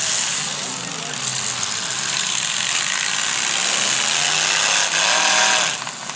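Demolition derby cars' engines running and revving, their pitch rising and falling, over a steady din with voices mixed in.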